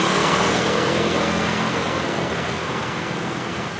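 Motor scooters riding past close by, their small engines running amid steady street traffic noise that eases off a little toward the end.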